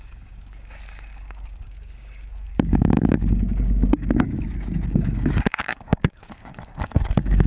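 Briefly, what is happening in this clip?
Water splashing and sloshing around a GoPro in its waterproof housing, with sharp knocks and bumps as the camera is handled.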